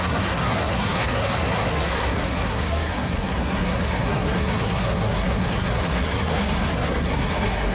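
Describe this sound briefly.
Freight train rolling past, its cars' wheels running on the rails with a steady, dense noise.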